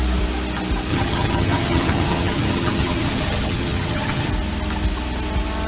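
Boat travel lift running as it raises a sailboat: a steady low engine rumble with a hiss over it.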